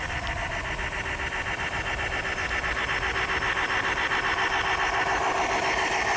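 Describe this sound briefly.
G scale model train running past on its garden track.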